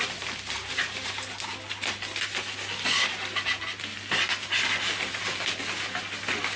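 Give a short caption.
Plastic bag crinkling and rustling as it is pulled off a small speaker.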